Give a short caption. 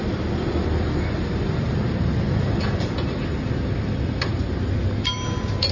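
Steady low rumble of street and stall background noise, with a few sharp clinks.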